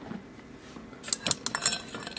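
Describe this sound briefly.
Small metal parts clinking: the cam and its two tiny screws taken off a mortise lock cylinder being handled and set down on a mat.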